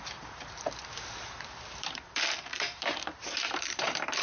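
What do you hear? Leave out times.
Loose nuts and bolts rattling inside a John Deere 2032R's removed fuel tank as it is shaken to scrub out debris: a few scattered clinks.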